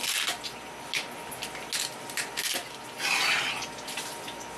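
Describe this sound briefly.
A kitchen knife cutting and tapping on a wooden cutting board while wet squid is handled.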